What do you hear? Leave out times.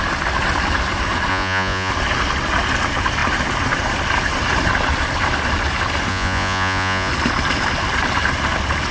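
Running water trickling steadily.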